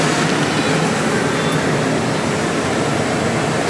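Steady hum and hiss of an air-conditioning unit running.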